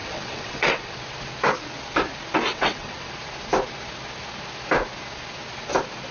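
Kitchen knife chopping vegetables on a plastic cutting board: about eleven sharp knocks at an uneven pace, roughly one to two a second.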